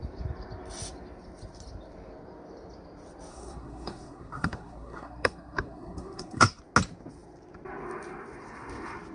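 Small hard clicks and knocks of metal tool parts being handled, scattered through the middle with two sharper ones close together, then a short stretch of scraping near the end.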